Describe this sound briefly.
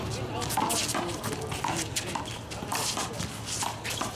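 A one-wall handball rally: a rubber handball smacking off players' hands and the concrete wall in a run of sharp hits, with sneakers shuffling and scuffing on the court.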